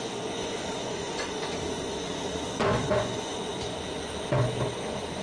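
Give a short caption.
Aluminium cooking pot knocking and clanking against a metal sink as boiled macaroni is drained, over a steady hiss.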